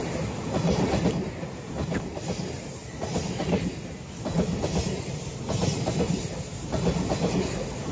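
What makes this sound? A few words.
freight train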